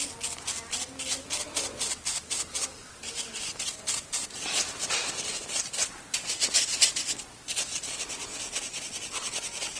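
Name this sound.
brush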